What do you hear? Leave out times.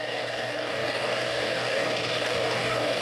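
International Harvester tractor engines running steadily under load while pulling moldboard plows through the ground.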